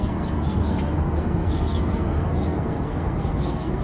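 Small birds chirping in quick, short, repeated high notes over a steady low rumble.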